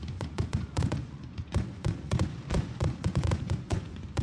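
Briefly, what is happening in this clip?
Aerial fireworks display.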